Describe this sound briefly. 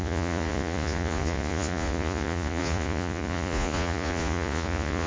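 Steady rain falling.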